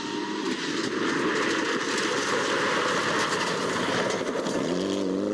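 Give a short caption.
Rally car engine at full throttle on a gravel stage, its pitch climbing and dropping sharply again and again as it shifts up through the gears, over a steady rush of tyres and gravel.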